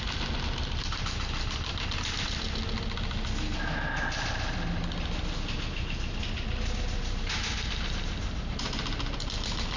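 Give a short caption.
Typing on a computer keyboard: an irregular run of key clicks in quick clusters, with short pauses between them.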